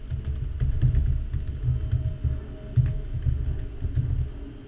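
Typing on a computer keyboard: a quick, irregular run of key clicks as a command is typed out.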